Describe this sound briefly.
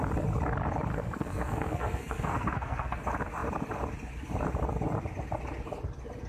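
Fishing boat under way in rough sea: a steady engine hum under loud, surging rush and splash of waves along the hull, with wind buffeting the microphone.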